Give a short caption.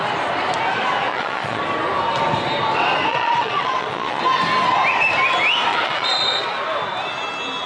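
Volleyball match in a large, echoing hall: players' and spectators' shouts and cheers, volleyball hits and sneaker squeaks on the court, and several short, high referee whistles from the courts.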